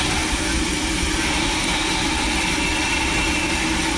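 Geared Shay steam locomotive standing with steam hissing steadily from low on its side, with one short, louder burst about a third of half a second in.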